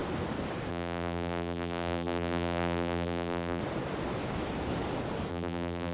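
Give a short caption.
Ocean surf breaking and washing up a sandy beach.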